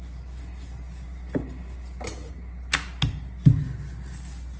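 Wooden rolling pin working dough on a stone countertop, with about five sharp knocks of wood on the counter in the second half, the loudest about three and a half seconds in. A steady low hum underneath.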